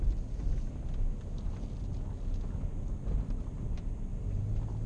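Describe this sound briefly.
Engine and road rumble heard inside the cab of a heavy-duty pickup truck with a ZF PowerLine eight-speed automatic as it drives.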